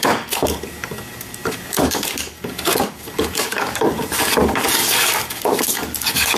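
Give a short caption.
Chisel snapping and prying out the thin wooden strips left between circular-saw kerfs in a dado: an irregular run of sharp cracks, clicks and knocks of breaking wood.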